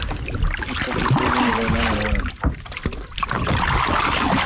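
Scattered sharp knocks and clatter of handling on a fishing boat, over a steady wash of wind and water noise.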